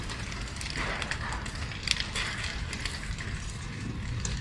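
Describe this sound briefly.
A large building fire burning at a distance: scattered sharp pops and crackles over a steady low rumble.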